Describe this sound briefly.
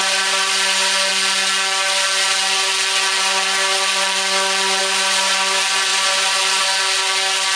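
T-Motor U13 (100kV) brushless motor driving a 29-inch three-blade carbon-fibre propeller at full throttle on 12S, running at a steady, unchanging pitch: a constant propeller drone with the motor's hum over a rushing hiss.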